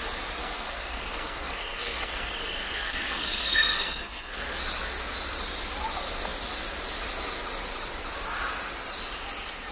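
Forest ambience: a steady background rush with birds calling now and then in short high chirps and whistles. One loud, very high call stands out about four seconds in.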